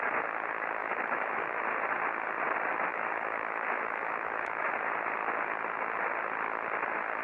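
Steady static hiss of an untuned analog television, dull-toned with little treble.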